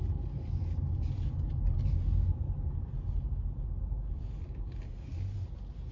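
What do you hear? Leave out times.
Honda CR-V driving, a steady low rumble of engine and road noise heard inside the car, with a couple of short knocks.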